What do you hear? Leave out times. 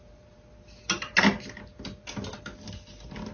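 Large plastic building blocks being handled, set in place and pressed together: clusters of small hard clicks and clacks, with a few short pauses.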